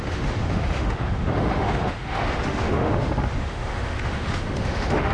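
Wind buffeting the microphone of a GoPro Hero 9 action camera on a moving mountain bike, with a few short knocks.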